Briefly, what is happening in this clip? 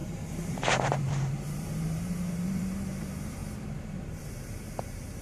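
A vehicle engine revving.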